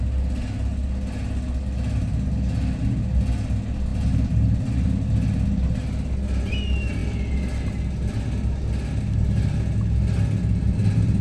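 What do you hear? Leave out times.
A steady low mechanical rumble.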